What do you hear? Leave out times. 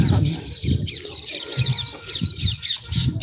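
Small birds chirping continuously and densely overhead, with faint low muffled rumbles underneath.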